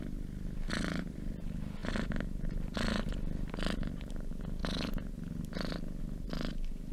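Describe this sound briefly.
Domestic cat purring steadily and close up.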